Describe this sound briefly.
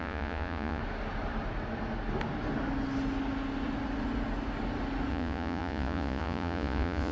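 A fast ferry's engines and propulsion running as it gets under way, with its wake churning: a steady rumble and hiss.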